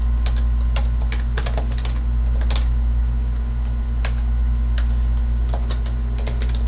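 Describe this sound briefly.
Computer keyboard keys clicking in irregular runs as a command is typed, over a steady low hum.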